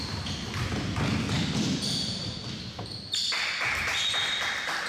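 Basketball game sounds echoing in a gym hall: thuds of the ball and players' feet on the court, with short high-pitched sneaker squeaks.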